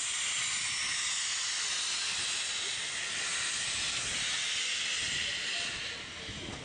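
A steam locomotive venting steam with a loud, steady hiss that eases briefly near the end.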